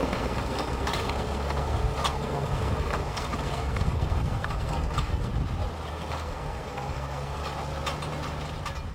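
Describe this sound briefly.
Tractor diesel engines working under load while pulling reversible ploughs through the soil.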